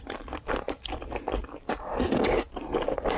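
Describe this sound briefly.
Close-miked eating sounds from wide, slippery starch noodles in chili oil: steady chewing and slurping, with many quick wet mouth clicks and smacks.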